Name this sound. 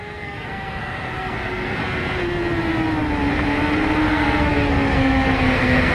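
motorcycle engine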